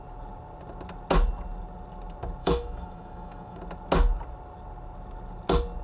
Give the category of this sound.
Sound effects > Other mechanisms, engines, machines